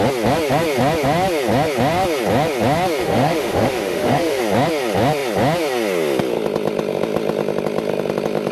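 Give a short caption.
Large STIHL chainsaw cutting into a downed red oak log, its engine revving up and dropping back over and over as the chain bites and eases in the cut.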